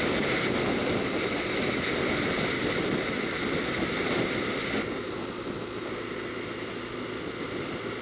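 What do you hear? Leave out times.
Motorcycle at highway speed: steady wind rush over the microphone mixed with engine and road noise from a BMW R1200RT touring bike.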